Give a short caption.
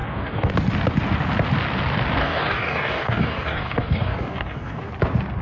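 Aerial fireworks display: shells bursting in rapid, overlapping bangs over a continuous crackling hiss.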